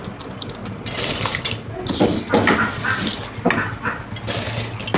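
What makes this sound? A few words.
kitchen utensils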